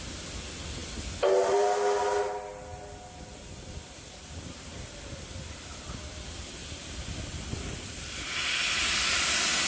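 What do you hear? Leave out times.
Steam locomotive 3801, a 4-6-2 Pacific, standing with a steady hiss of steam.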